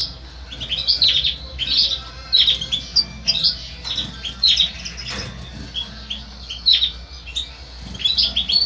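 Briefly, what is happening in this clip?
European goldfinch (Balkan subspecies, Carduelis carduelis balcanica) singing.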